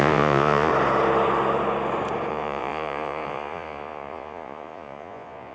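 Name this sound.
vehicle engine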